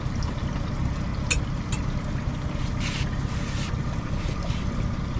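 Steady low rumble of a fishing boat under way, with water and wind noise. Two sharp clicks come about one and a half seconds in, and a short hiss about three seconds in.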